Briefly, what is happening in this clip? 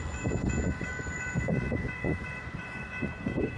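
Railroad crossing warning bells ring steadily as the gates work.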